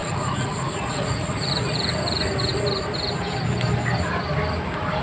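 Insects chirping faintly: runs of short, evenly spaced chirps at about three a second, stopping and starting, over a steady high-pitched trill.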